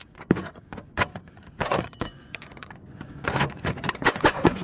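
Flat steel pry bar scraping and clinking against roofing nails and asphalt shingles as the nails are worked loose, in irregular bursts of sharp scrapes and clicks, with the busiest runs about two seconds in and again from about three and a half seconds in.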